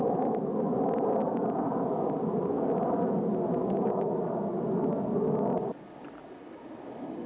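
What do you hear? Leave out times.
Jet engine of a de Havilland Venom (its single Ghost turbojet) running loud, with pitch slowly gliding.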